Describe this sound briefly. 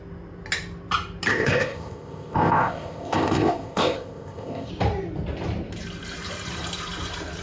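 Filter coffee being made in a drip coffee maker: clinks and taps of a glass coffee jar and scoop against the machine, a stretch of pouring water, the lid snapping shut and buttons being pressed.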